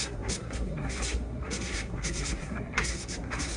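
Red felt-tip marker writing on chart paper: a run of short, scratchy strokes as a word is written out letter by letter.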